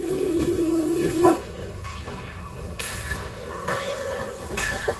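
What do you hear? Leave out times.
Strasburg Rail Road steam locomotive's whistle sounding a long ghost-whistle chord.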